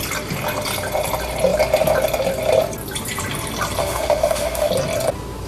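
White wine pouring from a bottle into stemmed wine glasses, first one glass and then the other, with a short break about three seconds in; the pouring stops suddenly near the end.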